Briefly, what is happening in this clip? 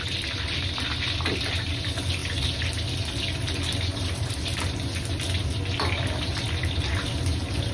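Water running steadily from a kitchen tap into a sink, with scattered light clicks and knocks.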